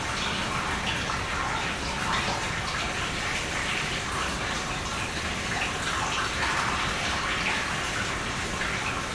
Beselich Niedertiefenbach, Grabenstr. - water in drain
place revisited, winter night, quiet village. this sound is one of the oldest i remember. or more precise, a few meters away, the sound of a beautiful little creek disappearing in a drain pipe.
her miserable body wastes away, wakeful with sorrows; leanness shrivels up her skin, and all her lovely features melt, as if dissolved upon the wafting winds—nothing remains except her bones and voice - her voice continues, in the wilderness; her bones have turned to stone. She lies concealed in the wild woods, nor is she ever seen on lonely mountain range; for, though we hear her calling in the hills, 'tis but a voice, a voice that lives, that lives among the hills.